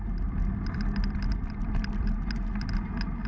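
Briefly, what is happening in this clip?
Mountain bike riding over a dirt trail: steady tyre rumble and wind on the GoPro 3's microphone, with frequent light clicks and rattles from the bike.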